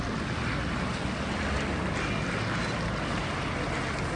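Wind blowing steadily across the microphone, a continuous rumble with a hiss above it.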